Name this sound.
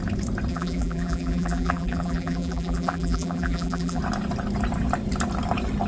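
coffee maker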